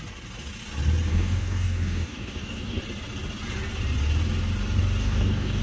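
Boat motor running steadily with a deep hum. It gets louder about a second in, dips briefly after two seconds and builds up again from about four seconds.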